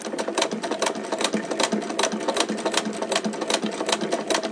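Singer 99K sewing machine stitching, turned by its hand crank: a steady, even clatter of about four to five stitches a second.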